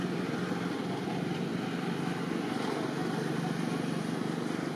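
Steady outdoor background noise with a faint low hum that comes and goes.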